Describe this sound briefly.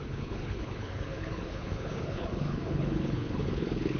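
Busy market-street ambience: scattered voices of people and small motorbike engines.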